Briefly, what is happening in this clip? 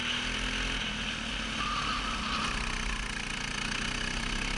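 Racing kart engine heard from onboard at race pace, its pitch climbing along each straight and dropping back when the throttle is lifted for corners, several times over.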